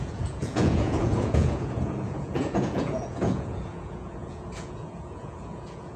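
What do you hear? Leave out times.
Passenger doors of a Hankyu 8000 series train sliding open at a stop.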